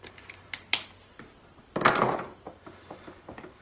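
Handling noise at a drawing desk: a few light clicks in the first second, then a short rustle about two seconds in, with small ticks after, as hands put down a marker and move onto the sketchbook.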